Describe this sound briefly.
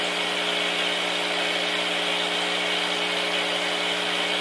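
Steady, unchanging hum of a small electric motor: several fixed low tones with an even hiss over them.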